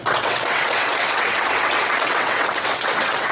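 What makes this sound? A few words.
applause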